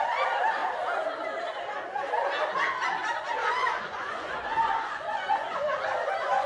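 A group of people laughing and chuckling together without a break, many voices overlapping.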